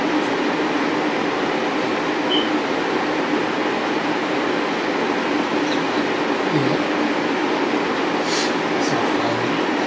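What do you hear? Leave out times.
Steady whirring rush of room noise with a constant low hum, like an air conditioner or fan, unchanging throughout.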